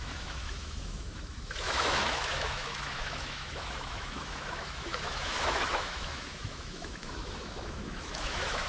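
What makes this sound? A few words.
sea waves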